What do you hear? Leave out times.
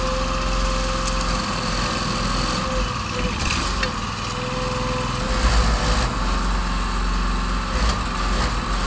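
Engine of a homemade backhoe excavator running steadily while the hydraulic boom and bucket dig.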